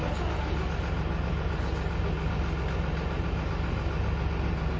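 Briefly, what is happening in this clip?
City bus engine running, heard from inside the passenger cabin: a steady low drone.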